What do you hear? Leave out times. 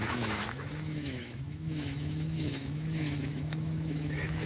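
A motor vehicle engine running.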